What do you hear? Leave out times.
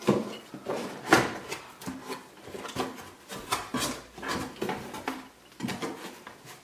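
Cardboard scooter box being handled and opened on a wooden floor: irregular knocks, scrapes and thumps of the box and its flaps.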